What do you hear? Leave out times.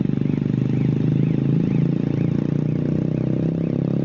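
Bridge girder launcher's power unit running steadily as the launcher travels forward.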